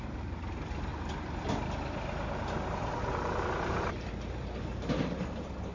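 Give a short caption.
Farm tractor's diesel engine running steadily with a low rumble as the tractor and its trailer drive past.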